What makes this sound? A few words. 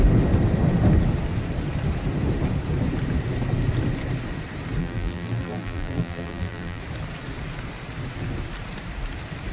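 thunderstorm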